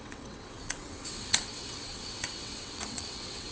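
Flathead screwdriver prying at the plastic retaining clips along the top edge of an Acer Aspire 5741 laptop keyboard: a few scattered small clicks and ticks, the loudest about a second in.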